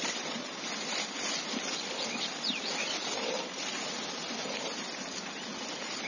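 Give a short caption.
Grass rustling and crackling as a hand parts the stems and picks at damp soil, over a steady outdoor background hiss.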